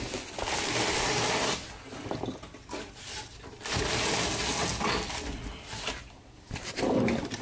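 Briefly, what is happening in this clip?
Irregular scrapes, rustles and knocks from a rusty car fuel tank and its lines being shifted by hand under the car, in scattered bursts with pauses between.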